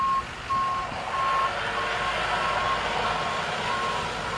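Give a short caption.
Diesel truck engine running, a 6.6 L Duramax V8 in a GMC C5500 dump truck, with occasional knocks.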